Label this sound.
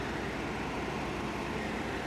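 fire truck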